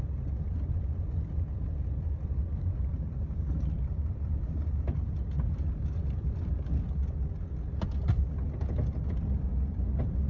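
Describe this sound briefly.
Steady low rumble of a 1997 Ford F350's 7.3-litre Power Stroke turbo-diesel V8, heard inside the cab while the truck is driving.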